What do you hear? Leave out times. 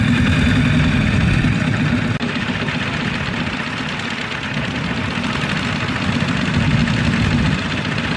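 Single-cylinder diesel engine of a two-wheel walking tractor (power tiller) running steadily.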